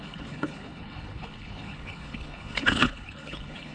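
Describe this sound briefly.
A Murray cod splashing in shallow river water at the bank while held on a lip grip for release.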